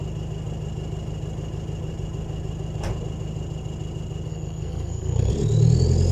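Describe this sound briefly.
Mitsubishi L200 pickup's diesel engine idling.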